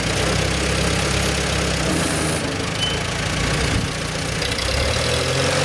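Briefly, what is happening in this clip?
Custom-built McCormick Farmall tractor with three engines running as it is driven.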